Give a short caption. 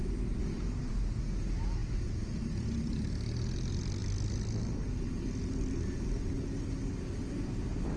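Wind rushing over the camera's microphone with a small motorcycle engine running steadily at road speed, a low rumble throughout.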